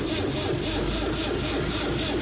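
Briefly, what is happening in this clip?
Old tractor being started on a jump start: a steady engine hum.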